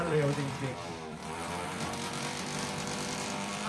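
A drag-race motorcycle's engine running at a steady, held pitch for a couple of seconds, after a short burst of speech.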